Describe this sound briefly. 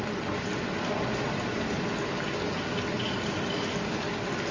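Potato pieces sizzling as they fry in hot mustard oil with onions in a karahi: a steady hiss with scattered sharp crackles.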